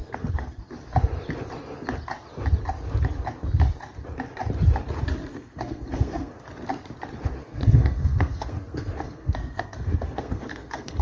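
Hooves of two horses walking on a tarmac path: a steady clip-clop of many short, sharp clicks in an uneven rhythm, with low, uneven rumbles underneath.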